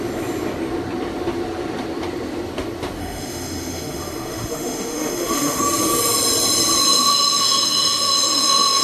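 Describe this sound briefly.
Nankai Tenkū sightseeing train running, heard from its open-air observation deck, with the rumble of the running gear and wheels squealing.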